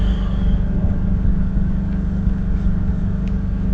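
A steady low rumbling drone with no change in pitch, with a couple of faint clicks.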